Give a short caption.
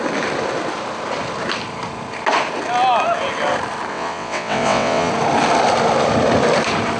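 Skateboard pops and landings with wheels rolling on pavement.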